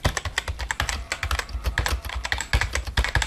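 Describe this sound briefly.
Rapid typing on a computer keyboard: a dense run of key clicks with a couple of brief pauses.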